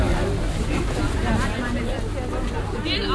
marktambience osnarbrück, katharinenkirche
project: social ambiences/ listen to the people - in & outdoor nearfield recordings
katharinenkirche, markt